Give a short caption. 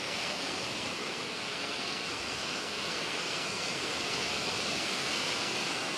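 Large ocean waves breaking on the shore: a continuous rush of surf that swells and ebbs.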